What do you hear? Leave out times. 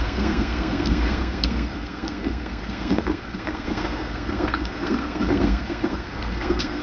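An off-road vehicle crawls over a rocky dirt trail, its engine a steady low rumble. Frequent knocks and rattles come from rocks under the tyres and from the jolting vehicle.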